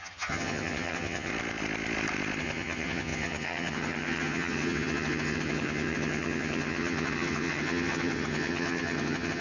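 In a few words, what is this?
brush cutter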